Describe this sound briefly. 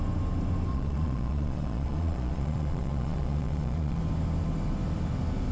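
Piper Malibu Mirage's piston engine and propeller at idle power during the landing flare: a steady low drone with airflow noise and no change in power.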